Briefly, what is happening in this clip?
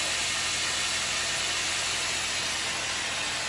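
Large band sawmill running steadily, its blade cutting through a thick teak log with an even, unbroken noise.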